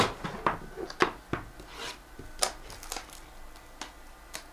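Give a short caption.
Small cardboard card boxes knocked and set down on a wooden tabletop, with plastic wrapping crinkling and tearing as a sealed box is worked open.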